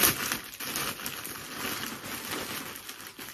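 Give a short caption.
Plastic poly mailer bag crinkling and rustling in irregular crackles as it is torn open by hand and a plastic-wrapped package is pulled out of it.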